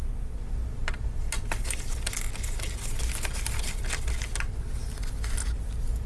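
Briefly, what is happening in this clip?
Irregular small clicks and taps of a precision screwdriver working out the small screws that hold a laptop's heatsink, over a steady low hum.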